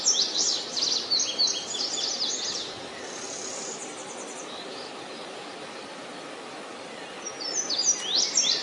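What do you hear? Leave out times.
Yellow warbler singing two songs of quick, high, down-slurred notes.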